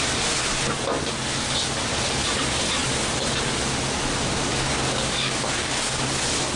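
Vegetables sizzling in a steel wok over a high gas burner as they are stir-fried, a steady hiss with a low hum beneath it. The metal ladle clicks against the wok several times.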